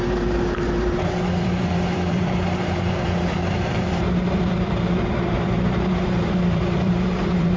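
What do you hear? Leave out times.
Bandsaw running as it cuts through plywood.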